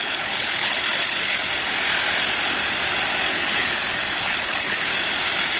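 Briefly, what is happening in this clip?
Cessna 208B Grand Caravan's PT6A turboprop at climb power just after takeoff: a steady high whine over propeller drone, running without a break.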